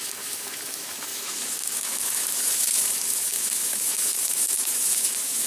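Wood campfire crackling with frequent sharp pops, and bratwurst sizzling on a wire grate over the flames.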